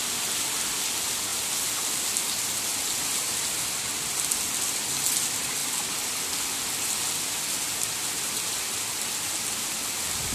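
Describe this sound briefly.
Torrential rain falling steadily on pavement and grass, a constant even hiss.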